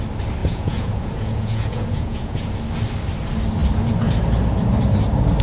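Marker writing on a whiteboard: a run of faint, quick pen strokes as a word is lettered.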